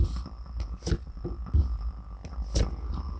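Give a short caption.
Tarot cards being dealt one at a time onto a cloth-covered table: a string of short, irregular taps and card flicks, over a steady low hum.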